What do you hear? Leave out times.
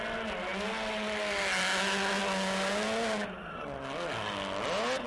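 Ford Fiesta rally car drifting, its engine revved hard with the pitch wavering up and down under the throttle, over loud squealing, skidding tires.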